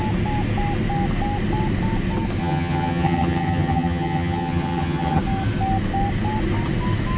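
Audio variometer in a Mini Nimbus HS7 glider cockpit beeping about two to three times a second, over a steady rush of airflow and the drone of the tow plane ahead. The beeps' pitch dips, then rises near the end; a higher pitch signals a stronger climb.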